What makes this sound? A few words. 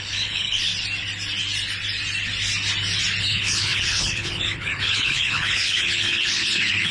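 budgerigar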